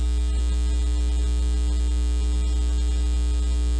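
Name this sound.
mains hum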